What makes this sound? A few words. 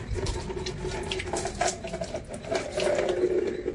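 water tap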